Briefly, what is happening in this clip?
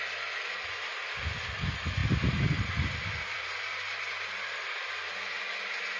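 Wood lathe running as it turns a geta bera drum shell, with a hand rubbing the spinning wood: a steady hiss over a faint hum.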